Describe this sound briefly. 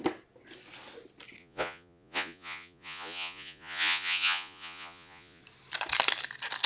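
Plastic and foil wrappers on hockey trading-card packs crinkling and tearing as they are opened by hand.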